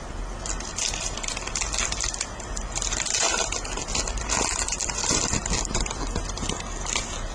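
Wrapper of a hockey card pack being torn open and crinkled, with cards handled: a run of crackling rustles, loudest about three and five seconds in.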